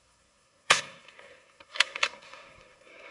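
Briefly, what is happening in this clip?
Spring-powered airsoft rifle shots.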